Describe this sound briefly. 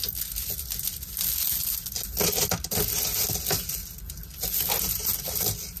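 Beaded costume-jewelry necklaces being handled and untangled by hand: small irregular clicks and rattles of beads and chain, with rustling.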